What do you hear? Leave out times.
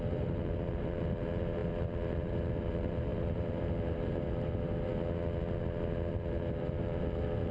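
A Quicksilver MXL Sport ultralight's two-stroke engine and pusher propeller running at one steady pitch in flight, with wind rushing over the microphone.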